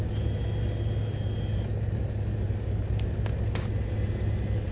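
A car idling with a steady low rumble, heard from inside the cabin. About half a second in, a faint high beep sounds for about a second and a half, and a couple of light clicks follow later.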